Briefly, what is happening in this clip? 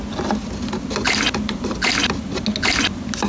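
Thin plastic bag crinkling as small toy carrots are unwrapped.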